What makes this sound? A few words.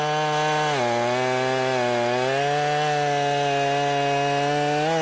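chainsaw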